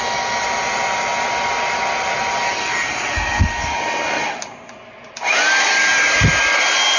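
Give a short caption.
Handheld blow dryer blowing wet acrylic paint across a canvas in a Dutch pour, a steady rushing airflow with a thin motor whine.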